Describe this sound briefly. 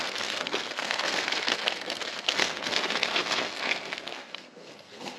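Clear plastic flower wrapping crinkling and rustling as the bouquets are carried and handled.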